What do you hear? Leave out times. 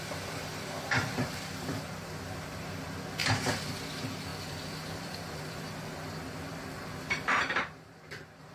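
Wooden spatula knocking and scraping against a wok as stir-fried cabbage is scooped out onto a plate, over a steady hiss from the hot pan.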